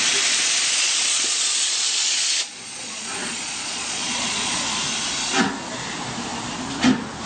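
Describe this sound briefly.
Loud hiss of steam escaping around the front end of the LMS Princess Coronation class 4-6-2 steam locomotive 6233 Duchess of Sutherland.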